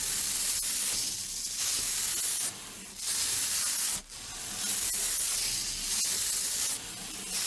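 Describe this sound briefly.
Velcro (hook-and-loop fastener) being ripped apart over and over by two people.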